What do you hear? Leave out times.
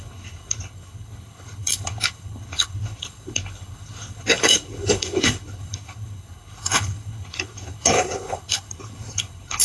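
Close-up eating sounds of chicken soup with papaya being eaten: chewing and lip smacks with scattered small clicks of a spoon against a plate, over a faint steady low hum.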